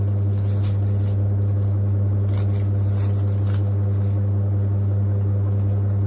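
Plastic packaging around a folded T-shirt crinkling and rustling in short bursts as it is handled and slid across a straw mat, over a louder steady low electrical hum.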